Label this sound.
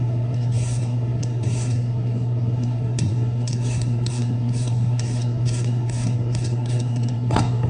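vegetable peeler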